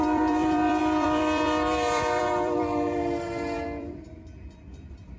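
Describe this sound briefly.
A RACO mechanical crossing bell rings with rapid, even strokes.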